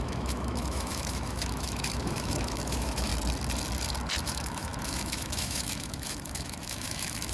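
Steady low outdoor rumble of background noise, with two sharp clicks, one about four seconds in and one near the end.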